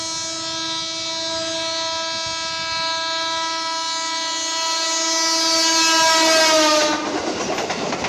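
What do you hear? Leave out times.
JR 205-series KRL electric commuter train sounding its long warning horn (Indonesian railway signal 35, the long blast) as it approaches the level crossing.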